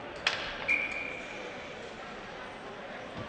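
Ice rink ambience during a stoppage in play: a steady arena hum with two sharp knocks, about half a second and half a second in, the second followed by a brief high ringing tone.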